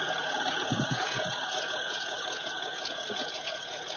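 Oral irrigator (water flosser) running steadily with its jet in the mouth.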